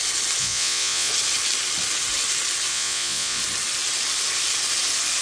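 Beef steaks searing in hot oil and butter in a frying pan, turned over with metal tongs: a loud, steady sizzle that grows louder as the steaks are flipped onto their uncooked side.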